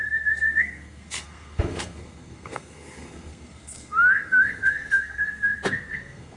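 A man whistling to call homing pigeons down to the loft: one long steady whistle that ends about half a second in, then a second whistle that rises and warbles for about two seconds. A few sharp clicks fall between them.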